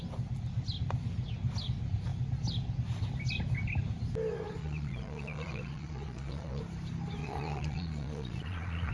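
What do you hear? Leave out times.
Small birds chirping, many short falling calls, over a steady low background hum.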